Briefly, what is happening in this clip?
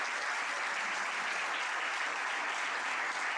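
Audience applauding: a long, steady round of clapping from a roomful of people.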